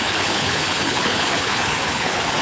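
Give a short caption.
Floodwater rushing fast over a road in a steady, unbroken wash of water noise.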